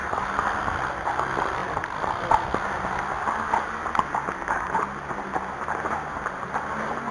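A chestnut Arabian horse walking on a tarmac lane, its hooves clip-clopping in an irregular stream of sharp strikes over a steady background hiss.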